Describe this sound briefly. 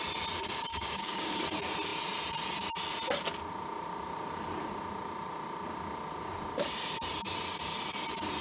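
Pneumatic vacuum suction gripper on a robot arm.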